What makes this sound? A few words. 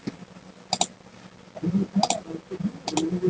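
clicks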